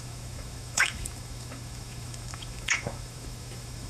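Two short wet mouth clicks, lip smacks, about two seconds apart, over a faint steady low hum.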